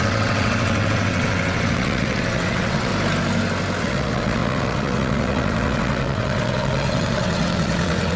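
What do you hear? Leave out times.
Diesel engine of a 1996 Ford 555D backhoe running steadily at idle.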